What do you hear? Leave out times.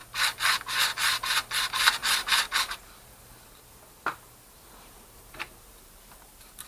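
Stiff paintbrush bristles scrubbing dirt off a two-stroke STIHL hedge trimmer engine's cooling fins and flywheel in quick back-and-forth strokes.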